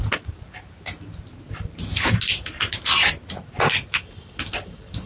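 Hands working two-part epoxy putty clay and its packing: irregular short rustles and crackles, thickest from about two to four seconds in.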